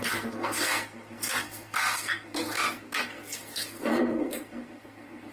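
Metal spoon scraping and clinking against a large stainless steel cooking pot as soup is scooped out: about ten short, irregular strokes that thin out near the end.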